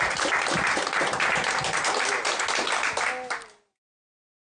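Audience applauding, with a few voices over it, fading out about three and a half seconds in and then cutting to dead silence.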